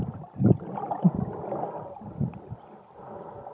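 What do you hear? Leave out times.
Muffled underwater sloshing and gurgling of seawater against a submerged phone's waterproof case, with irregular low thumps.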